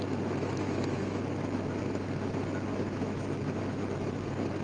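Steady drone of a propeller airliner heard from inside the cabin: a constant low hum from the propellers under an even rushing noise.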